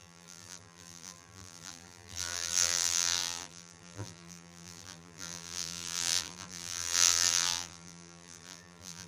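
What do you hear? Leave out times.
Spatula stirring and scraping stiff flour-and-butter cookie dough against the sides of a bowl.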